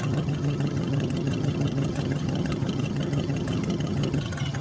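Ford flathead V8 in a John Deere lawn tractor idling steadily through short open exhaust stacks.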